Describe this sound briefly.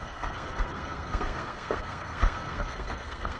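Windsurf board planing through chop: a steady rush of water and wind noise, with frequent small slaps of the hull against the waves.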